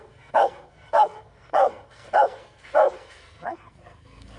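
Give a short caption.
Rottweiler barking in runs of loud, repeated barks.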